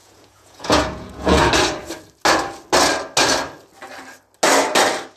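Metal being struck: about seven hard bangs, irregularly spaced and bunched in clusters, each with a short ringing tail, like hammering on scrap metal.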